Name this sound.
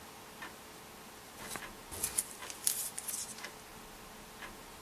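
clock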